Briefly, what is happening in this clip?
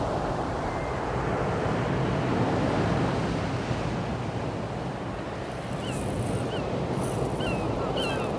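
Layered natural soundscape: a steady rushing like wind or surf that swells and fades.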